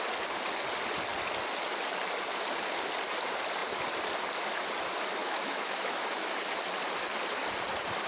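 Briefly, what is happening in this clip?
Forest brook running into a pond: a steady rush and burble of flowing water.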